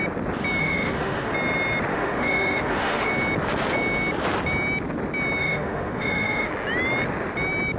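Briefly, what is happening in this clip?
Wind rushing over the microphone in flight.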